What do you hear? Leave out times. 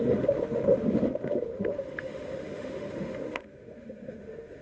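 Scuba diver breathing through a regulator underwater.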